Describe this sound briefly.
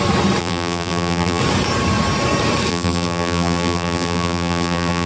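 Stick (coated-electrode) arc welding on thin sheet steel: the arc crackling and sizzling steadily as a hopper seam is welded.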